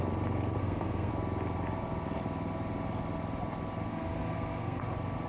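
A steady low mechanical hum, with one sharp knock about four and a half seconds in and a fainter one about half a second later.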